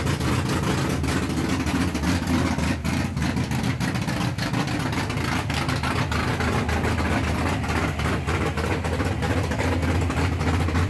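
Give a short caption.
347 cubic-inch stroker small-block Ford V8 with a solid roller cam, Victor Jr intake, 780 cfm carburettor and 1¾-inch Crites headers, idling steadily in a 1970 Ford Maverick drag car.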